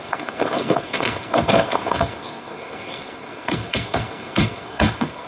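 Gravel crunching and scuffing under knees and shoes as a person kneels on a gravel pad, then a quick run of sharp wooden knocks as a timber noggin is shifted into place between floor joists, the last two knocks the loudest.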